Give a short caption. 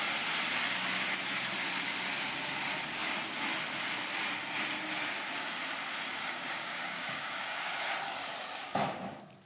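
Dump truck's engine running with its bed raised.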